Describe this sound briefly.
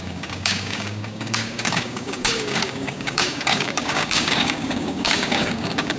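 Roller skiers' poles striking the asphalt in a repeated clicking rhythm, with the rolling of roller-ski wheels on the road.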